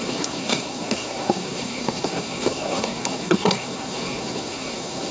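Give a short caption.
Mostly quiet.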